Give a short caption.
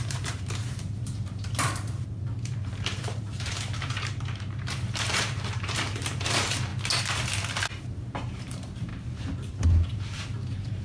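Plastic packet of pastry wrappers being snipped open with scissors and handled: a run of crinkling, rustling and small clicks.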